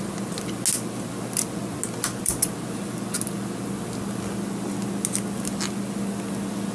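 Sharp metal clicks and snaps as small cutters cut and pry apart the thin sheet-metal shell of a USB 3.0 Type-A plug. A quick cluster of clicks comes between about a half and two and a half seconds in, the first the loudest, then a few fainter ones later.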